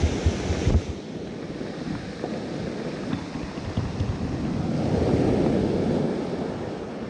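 Ocean surf breaking and washing up the beach, a wave surging in and building about five seconds in. Wind buffets the microphone during the first second.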